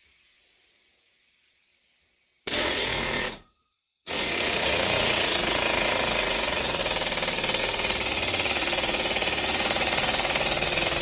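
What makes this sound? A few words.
air tool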